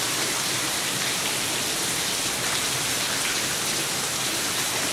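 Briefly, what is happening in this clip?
Heavy rain falling steadily, an even hiss of rain on the ground.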